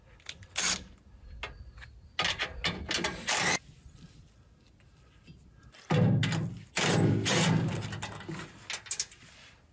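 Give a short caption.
Tools undoing the bolts on a wood chipper's cover: short runs of a cordless drill with clicks and clanks of metal between them.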